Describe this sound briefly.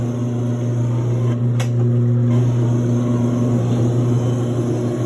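Blade grinder running, its coolant-flooded grinding wheel passing along a wood chipper knife to sharpen it: a loud, steady machine hum over a grinding hiss.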